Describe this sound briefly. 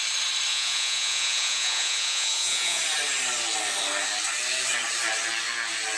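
Corded angle grinder cutting into the plastic lip of a radiator fan shroud, its motor whine dipping and recovering as the disc bites into and eases off the plastic.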